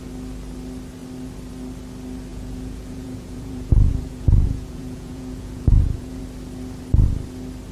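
A steady low electrical hum, with five dull thumps at uneven intervals from about three and a half seconds in.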